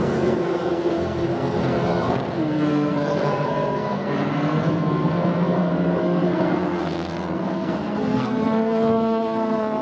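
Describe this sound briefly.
A pack of historic racing muscle cars and touring cars at full throttle, several engines overlapping. Their pitch keeps climbing and dropping with gear changes and as the cars pass.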